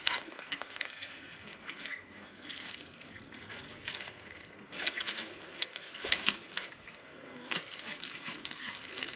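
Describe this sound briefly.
Litter being handled by hand: a plastic bag rustling and crinkling, with bottles and cans clinking, in irregular bursts.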